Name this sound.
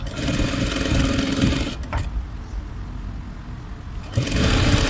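sewing machine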